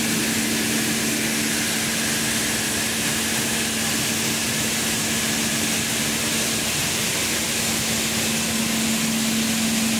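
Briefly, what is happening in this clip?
Pinhalense coffee processing machinery running together: a loud, steady industrial din of fans, cleaners and vibrating sorting decks.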